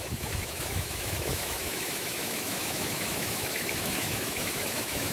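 Steady, even outdoor hiss like running or trickling water, with no distinct events.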